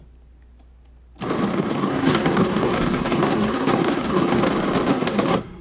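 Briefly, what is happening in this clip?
Friden STW-10 electromechanical calculator: a few sharp clicks of its keys being pressed.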